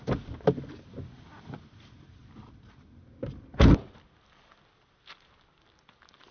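A couple of light knocks, then a door slams shut just before four seconds in with one heavy thud, the loudest sound.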